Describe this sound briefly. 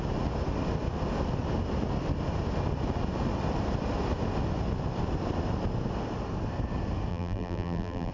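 Steady wind buffeting on the microphone of a GoPro mounted on a 1979 Yamaha XT 500, with the bike's single-cylinder four-stroke engine running at a steady cruise underneath.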